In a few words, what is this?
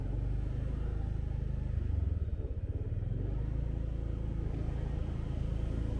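motorbike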